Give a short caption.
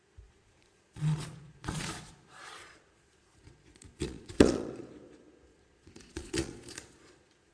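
Chef's knife cutting cabbage on a wooden cutting board: a few separate slicing strokes.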